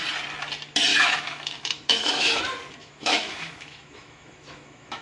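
A metal slotted spatula scrapes through a pan of fried peanuts and crispy fried garlic, tossing them so the nuts rattle against the metal. There are four strokes about a second apart, and it goes quieter near the end.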